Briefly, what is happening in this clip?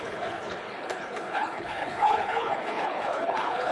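A basketball bouncing on a hardwood court under a low arena crowd murmur, with voices in the hall.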